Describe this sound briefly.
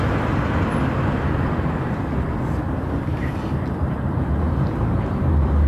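Steady rumble of street traffic, swelling as vehicles pass a couple of times.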